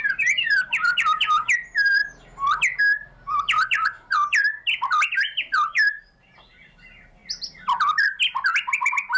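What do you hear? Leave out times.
White-rumped shama (murai batu) singing loudly: fast, varied whistled phrases broken by short pauses.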